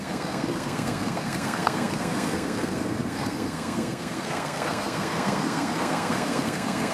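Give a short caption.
Sea waves breaking and washing over coastal rocks.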